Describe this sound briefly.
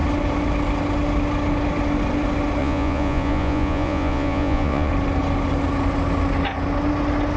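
Diesel engine of a JCB JS205 LC tracked excavator running steadily under working load, with a constant hum.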